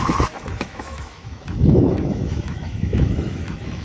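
Mountain bike rolling over a rough dirt trail: tyres rumbling and the bike clattering and rattling over roots. It grows louder from a couple of seconds in.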